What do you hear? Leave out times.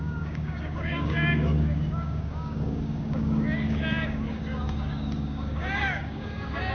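Scattered shouts and calls from players and spectators at an outdoor lacrosse game.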